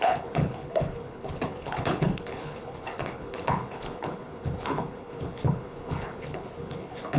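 Two German Shepherd dogs gnawing on chew bones: teeth clicking and cracking against the bones at an uneven pace, a few sharp clicks a second.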